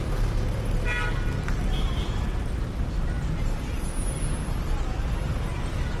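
Street traffic: a steady low rumble of vehicle engines, with one short horn toot about a second in.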